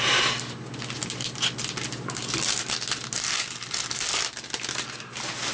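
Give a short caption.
A baseball card pack wrapper being torn open and crinkled by hand.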